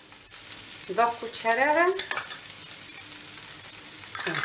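Carrot and onion mixture sizzling gently in a non-stick frying pan while a spoon stirs and scrapes it and flour is spooned in, with a few clicks of the utensils. A short, gliding squeak sounds about a second in.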